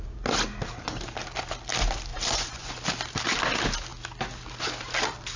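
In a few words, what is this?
shrink wrap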